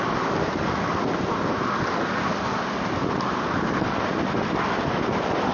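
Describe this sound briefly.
Truck towing a homemade A-drag through snow: a steady rushing, rumbling noise of the vehicle running and the drag scraping and pushing snow, with wind across the microphone.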